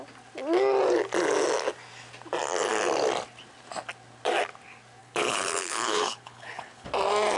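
A baby blowing wet raspberries, buzzing her lips so spit flies, over and over in bursts of about a second, some with her voice sounding through them.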